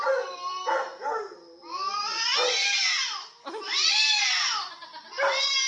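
A dog howling: a series of about five drawn-out, wavering calls that rise and fall in pitch, with short breaks between them. It is reacting to the sound of barking.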